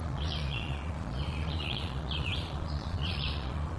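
A songbird singing: a string of short, high chirping notes, about two a second, over a steady low rumble on the microphone.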